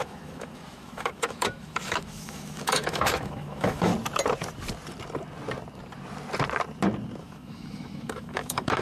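Scattered clicks, knocks and rattles as a MotorGuide Xi3 trolling motor is handled and lifted off its quick-release bow mount.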